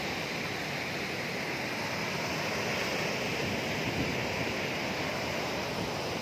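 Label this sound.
ocean waves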